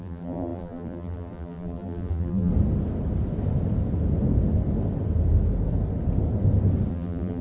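Rolling thunder: a low rumble that builds about one and a half seconds in, stays loud for several seconds and eases off near the end.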